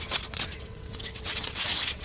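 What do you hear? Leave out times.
Trading cards being handled and flipped through.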